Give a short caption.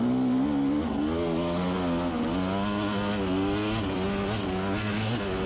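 Enduro dirt bike engine running under constantly worked throttle.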